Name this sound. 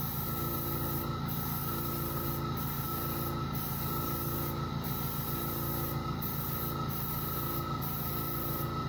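airbrush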